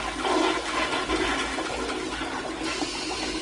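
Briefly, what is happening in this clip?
American Standard Afwall toilet bowl flushing: a steady rush of water swirling down the drain that slowly eases off.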